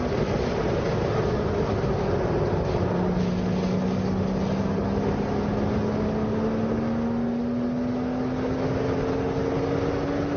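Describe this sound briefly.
A Porsche's engine is heard from inside the car under hard acceleration on track. Its pitch climbs steadily, drops back at each gear change and climbs again.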